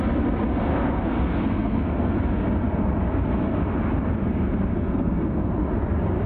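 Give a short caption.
Airbus A319CJ's twin CFM56 turbofan engines at takeoff power as the jet climbs away.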